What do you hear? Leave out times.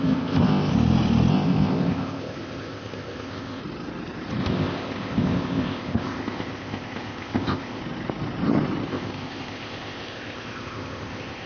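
Isuzu D-Max pickup's engine revving in repeated bursts as it pushes through slippery mud, the pitch climbing and falling with each burst.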